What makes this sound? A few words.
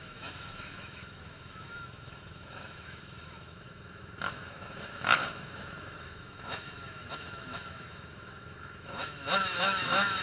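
motorcycle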